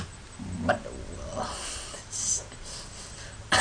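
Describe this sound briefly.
Computer mouse clicks in a quiet room.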